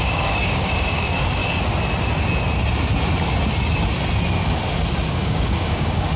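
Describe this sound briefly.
Jet airliner's engines running at a distance: a steady low rumble.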